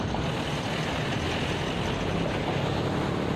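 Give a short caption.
Steady wind rumble on the microphone of a camera carried on a moving bicycle, with road traffic passing close by.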